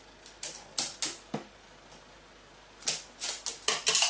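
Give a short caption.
A carrion crow's beak pecking and tapping at plastic cups, a steel bowl and a metal-topped table: irregular sharp clicks and knocks, some in quick runs.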